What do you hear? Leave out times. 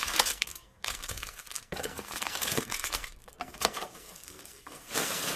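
Foil-wrapped trading card packs crinkling and rustling as they are lifted out of a cardboard box and stacked, with a few light knocks.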